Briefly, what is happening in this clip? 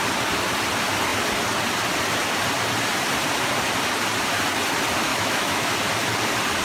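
Mountain stream running over rocks and a small cascade into a pool: a steady, even rush of water.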